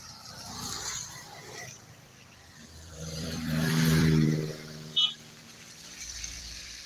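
A car passing along a wet road: engine note and tyre hiss swell and are loudest a little past the middle, then fade. There is a sharp click shortly after the pass.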